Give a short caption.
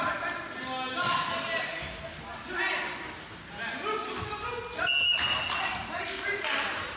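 Indistinct voices of players and spectators echoing in a gym, over a basketball being dribbled on the court floor.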